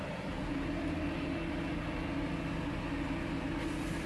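Tractor engine running steadily, heard from inside its cab, together with a Claas Jaguar 950 forage harvester chopping maize close alongside; a loud, even machinery noise that does not change.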